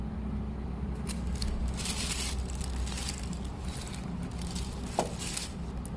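Rustling and scraping as a small fabric wallet is set down and moved about in a tissue-lined cardboard gift box, in a string of short bursts, with one sharp click a little before the end.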